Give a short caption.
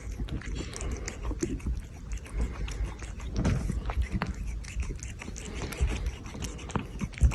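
A ginger cat licking and sucking milk from a feeding bottle's rubber nipple: faint, rapid, irregular clicks of tongue and mouth.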